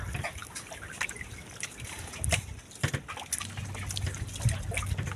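Sea water sloshing and trickling against the hull of a small outrigger boat, with scattered light knocks and clicks.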